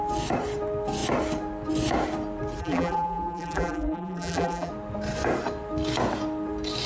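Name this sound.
kitchen knife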